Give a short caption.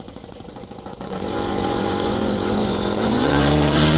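Glow-fuel nitro engine of a Gee Bee RC plane buzzing in flight.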